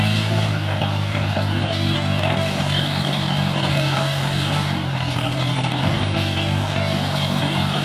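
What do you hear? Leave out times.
Engine-like running sound for a miniature tractor pulling a cultivator through sand: a steady low hum with a hiss above it.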